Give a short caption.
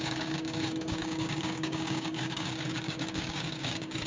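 Belt-type optical color sorter running on shrimp skin: a steady machine hum with a hiss and rapid clicking throughout.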